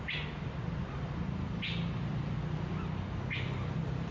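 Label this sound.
jacamar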